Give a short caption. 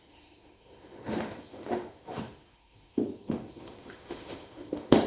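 Rustling and crinkling of a parcel's packaging being opened by hand: a run of irregular crackling rustles that starts after a short quiet.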